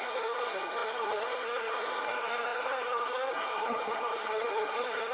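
Steady high whine of a radio-controlled model excavator's electric hydraulic pump, held at an even pitch while the boom lowers the bucket to the ground, with a faint knock about halfway through.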